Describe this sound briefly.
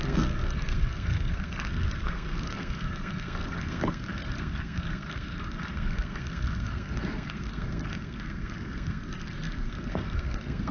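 Baitcasting reel being cranked on a retrieve, a soft ticking whir, over a steady outdoor hiss of wind and water.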